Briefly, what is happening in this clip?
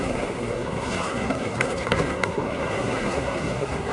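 Harbour water and wind on the microphone.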